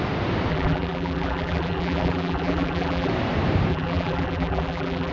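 Wind buffeting the microphone over the rush of ocean surf: a steady, noisy rumble with no distinct events.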